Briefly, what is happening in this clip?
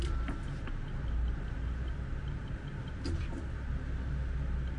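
A steady low rumble that swells and eases, with occasional light clicks and taps as small wires, a board and tools are handled on a workbench.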